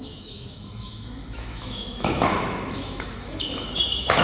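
Badminton doubles rally: rubber-soled court shoes squeaking on the court floor, with two sharp racket hits on the shuttlecock, the louder one a jumping overhead smash near the end.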